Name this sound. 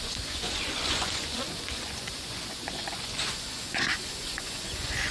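toddler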